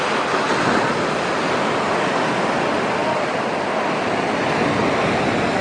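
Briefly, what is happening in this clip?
Shorebreak surf: waves breaking and whitewater washing in, a steady, even rush of water.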